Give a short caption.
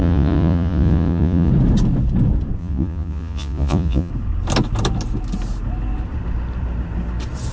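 GMC pickup truck running while plowing, a steady low engine and road rumble with scattered sharp clicks and knocks.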